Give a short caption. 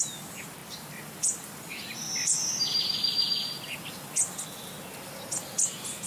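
Birds chirping: short, sharp, high chirps scattered throughout.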